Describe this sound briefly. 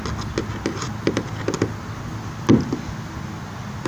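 A screw being driven through a nylon strap into a plastic kayak hull with a screwdriver: scattered small clicks and taps.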